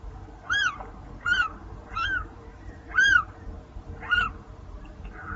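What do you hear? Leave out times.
Newborn kittens mewing.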